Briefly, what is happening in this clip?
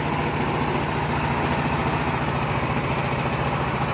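A trailer-mounted 185 kVA diesel generator set in an enclosed canopy, running steadily at constant speed with an even low hum.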